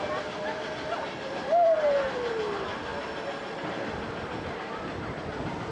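Small fairground ride train running past, with a steady whine and a loud tone about one and a half seconds in that slides down in pitch over about a second.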